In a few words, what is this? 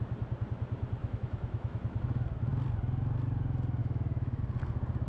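engine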